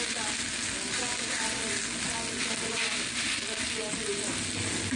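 Cooked rice and garlic sizzling in a hot frying pan while being stirred and scraped with a plastic rice paddle: a steady hiss with short scrapes, the loudest about three seconds in.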